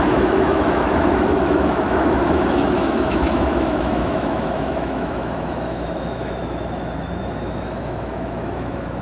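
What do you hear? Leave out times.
Bombardier Flexity streetcar rolling along street-running rails: a steady, loud rumble with a few sharp clicks from the wheels on the track.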